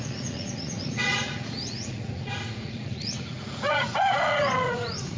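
A rooster crowing once about three and a half seconds in, the loudest sound, with a falling tail; two shorter calls come before it. Small birds chirp throughout.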